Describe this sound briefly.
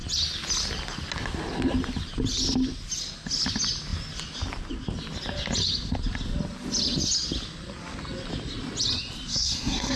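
Small birds chirping in short, high bursts that recur irregularly, with a couple of low thumps.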